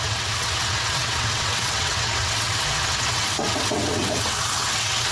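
Onions, tomatoes, roasted peanuts and roasted gram sizzling steadily in hot oil in a stainless steel kadai, with a steady low hum underneath. About three and a half seconds in, a steel spoon clinks and scrapes against the pan as it is stirred.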